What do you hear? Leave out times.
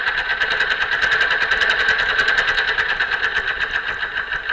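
Sewing machine running at speed with a fast, even stitching clatter.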